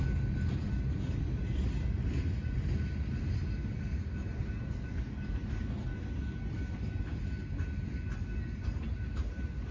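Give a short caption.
Freight train cars (boxcars, tank cars and covered hoppers) rolling past with a heavy steady rumble and wheels clicking over the rail joints. A thin, steady high-pitched squeal runs under the rumble.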